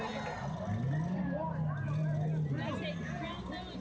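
Demolition derby car engine revving: it climbs in pitch about a second in, holds, and drops back near the three-second mark, over spectators' chatter.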